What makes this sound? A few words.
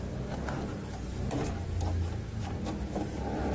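sewing machine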